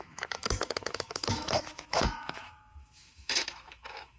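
Clicks, knocks and rattles of a coin-inspection microscope stand being handled and lowered: a quick clatter of sharp knocks for about two seconds, a short ringing squeak just after, then a couple of lone clicks near the end.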